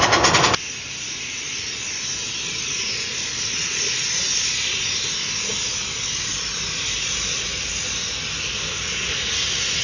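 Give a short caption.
Narrow-gauge steam locomotives working a train.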